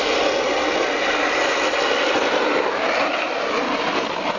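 Wooden downhill board cart rolling fast on asphalt on its steel ball-bearing wheels: a loud, steady rolling noise as it passes close by.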